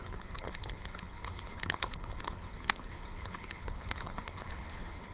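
Raindrops ticking irregularly on a handlebar-mounted camera over a steady low rumble of wind and a riding motor scooter on a wet road. One tick about two and a half seconds in stands out from the rest.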